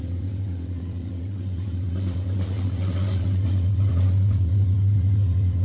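An engine running steadily, heard as a low, even drone that grows slightly louder through the clip.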